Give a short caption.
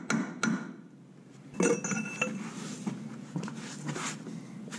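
Hammer blows on a box-end wrench set on a hydraulic line fitting of a mini excavator's final drive motor, striking it to break the fitting loose: sharp metal-on-metal strikes in a short run, a pause.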